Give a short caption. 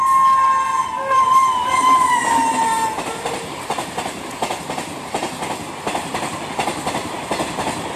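A locomotive horn sounds long as an express train closes in, its pitch dropping as it passes.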